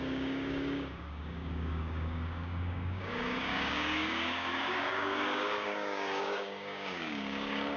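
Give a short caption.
Supercharged 5.4-litre V8 engines of Mercedes-Benz CLK DTM AMG coupés accelerating hard past. The engine note climbs with the revs and drops sharply again and again at gear changes or lifts, across several passes cut one after another.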